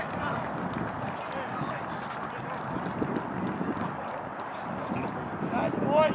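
Live field sound from an outdoor soccer match after a goal: a steady low hiss with faint distant voices and scattered light taps. A voice calls out right at the end.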